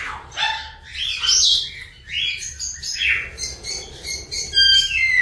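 Lovebirds and other small caged parrots chirping: many short, quick calls that slide up and down in pitch, several overlapping.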